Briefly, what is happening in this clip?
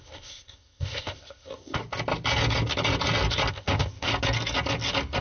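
Power grinder with an abrasive disc grinding on a rusty metal drain pipe, throwing sparks.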